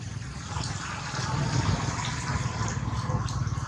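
Steady hiss of running, trickling water, getting a little louder about a second in.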